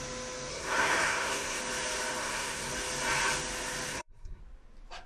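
Abrasive blast cabinet running, a steady hiss with a faint hum underneath. The hiss grows louder about a second in, as the blast gun sprays a steel bracket, and stops suddenly after about four seconds. A few sharp metal clinks and knocks follow near the end.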